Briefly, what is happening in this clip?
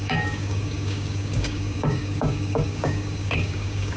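Food sizzling in a stainless steel frying pan.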